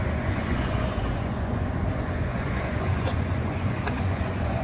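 Steady low engine rumble with a faint steady hum, heard from inside a car.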